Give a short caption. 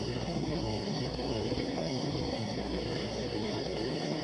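Steady vehicle rumble and hiss.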